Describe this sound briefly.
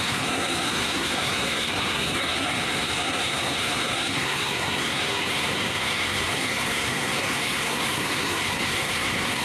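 Band sawmill running steadily, its machinery giving a constant hum with a steady higher whine.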